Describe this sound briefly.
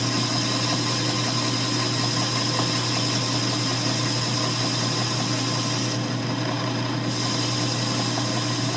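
Metal lathe running steadily while parting off a copper-alloy exhaust valve seat from bar stock.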